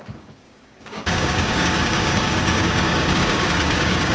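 Electric vacuum pump running steadily and loudly, cutting in abruptly about a second in, pumping the air out of a vacuum jar.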